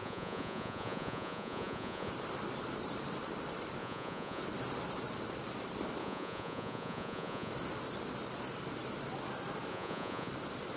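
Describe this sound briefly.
A steady, unbroken high-pitched chorus of cicadas droning.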